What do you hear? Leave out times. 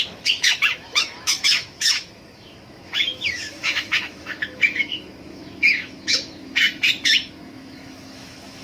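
Long-tailed shrike (pentet) singing in runs of quick, varied chirps and chatter.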